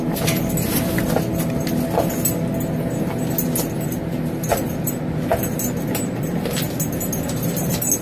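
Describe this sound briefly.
A large puppy chewing and gnawing on a raw deer leg: scattered clicks and cracks of teeth on bone.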